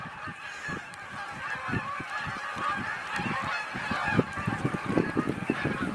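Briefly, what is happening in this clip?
A large flock of geese flying over, many birds honking at once in a continuous, overlapping clamour.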